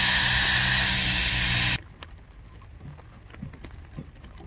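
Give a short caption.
Factory pressure charge of air hissing out of a mini-split head unit's refrigerant fitting as the flare nut is loosened.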